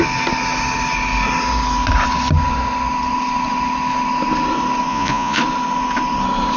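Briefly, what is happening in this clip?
Handling noises of a 3D printer's removable build plate being slid out and set down on a wooden desk: about half a dozen short sharp clicks and knocks.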